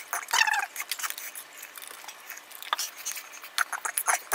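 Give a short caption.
A person eating at close range: quiet, irregular wet smacks and clicks of chewing.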